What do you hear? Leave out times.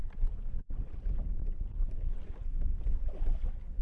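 Wind buffeting the microphone in a loud, fluttering low rumble, with choppy lake water lapping at a boat's hull underneath.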